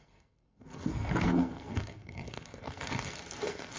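Plastic packaging crinkling and rustling as it is handled, in irregular bursts with the loudest crinkle about one and a half seconds in, after a brief silent gap at the start.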